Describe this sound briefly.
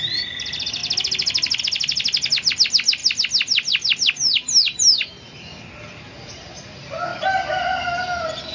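Domestic canary singing energetically in long, fast trills of rapidly repeated high sweeping notes, phrase after phrase with short pauses between.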